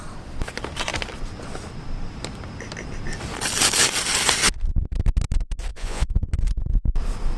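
Brown paper bag crinkling and tearing as it is pulled open by hand, with a louder burst of tearing about three and a half seconds in, followed by low handling thumps.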